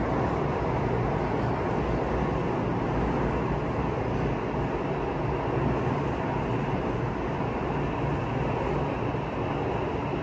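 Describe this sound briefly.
Circle Line metro train running through a tunnel, heard from inside the car.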